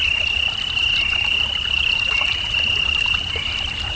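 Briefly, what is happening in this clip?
A chorus of calling animals: a steady high trill.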